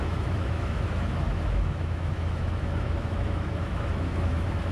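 Cross-river ferry's engine running steadily: a low, even drone with a faint steady hum above it.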